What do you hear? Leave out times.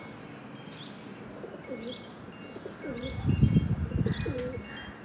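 Light metallic chimes tinkling at random with occasional bird chirps.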